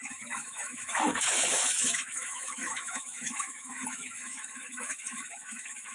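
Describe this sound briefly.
Bath water poured from a plastic dipper over the head and splashing onto a concrete floor.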